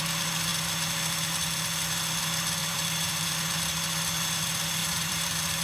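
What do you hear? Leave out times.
Some rustling of handling and a single knock.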